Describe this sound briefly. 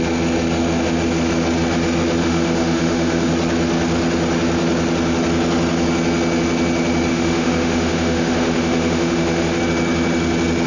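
A De Havilland Canada DHC-6-300 Twin Otter's two PT6A turboprop engines and propellers heard from inside the cockpit on approach: a steady, loud propeller drone with a high, constant turbine whine above it.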